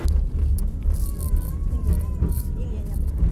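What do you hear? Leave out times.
Low, steady rumble of a moving road vehicle's engine and tyres, heard from inside the cabin.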